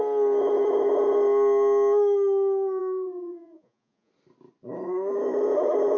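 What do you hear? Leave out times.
Young Alaskan Malamute howling: four long howls with short breaks between them, the last one shorter.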